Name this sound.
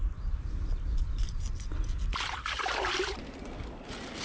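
water splash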